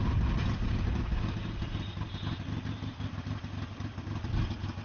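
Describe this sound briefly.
Harley-Davidson V-twin motorcycle riding in traffic, loud.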